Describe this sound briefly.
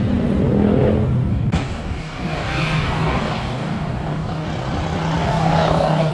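A vehicle's engine running steadily under road and traffic noise while riding along a street, with swells from passing traffic.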